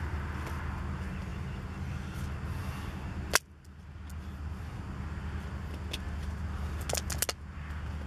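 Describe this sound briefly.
Steady low background rumble.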